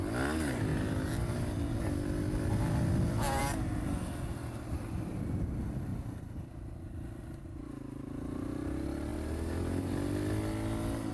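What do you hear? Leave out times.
Dirt bike engine under way, revving up and dropping back again and again as it shifts through the gears.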